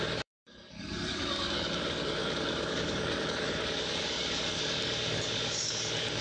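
A vehicle engine idling steadily and loudly. The sound cuts out completely for a moment just under half a second in, then fades back up.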